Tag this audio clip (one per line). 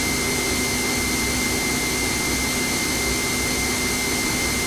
domestic-appliances
spin
spin-cycle
washing
washing-machine